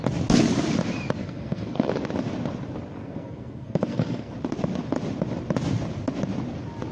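Aerial fireworks display: many shells bursting in quick succession, a dense run of bangs and crackle over a rumbling background, with the loudest bang about half a second in.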